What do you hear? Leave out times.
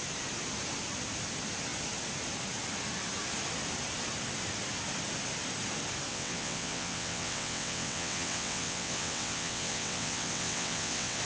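Large waterfall on the Genesee River.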